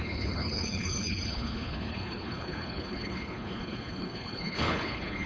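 A 521-series electric multiple unit pulling slowly away along the platform after being uncoupled from the other set: a steady low running rumble with a faint wheel squeal. A short loud hiss comes about four seconds in.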